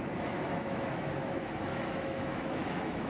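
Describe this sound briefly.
Airbus A340-600's four Rolls-Royce Trent 500 turbofans passing overhead in a flypast.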